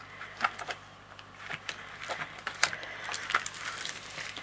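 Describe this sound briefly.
Handling noise from measuring a plastic-covered canvas with a retractable cloth tape measure: irregular small clicks, taps and crinkles of the plastic film as the tape is moved and pulled across it.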